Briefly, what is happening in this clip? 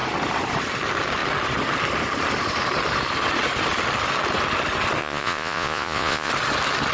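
Steady noise of a moving motorbike ride: engine and wind rushing past, with no change through the stretch.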